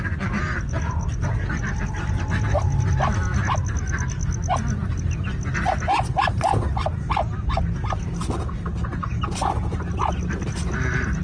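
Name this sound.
duck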